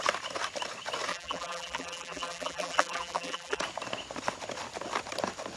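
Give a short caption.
Wooden stick stirring soapy water briskly in a plastic bucket, whipping it to a froth.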